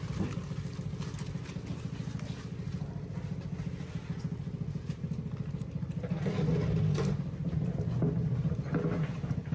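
A motor engine running steadily at idle, a low even rumble, with wet slaps and knocks of fish being handled in a box, loudest about six and a half to nine seconds in.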